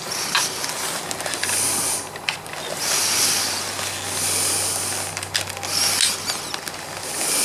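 A wooden crossbow being cocked and handled: scattered clicks and knocks, with one sharp, loud click about six seconds in, and bursts of rustling in between.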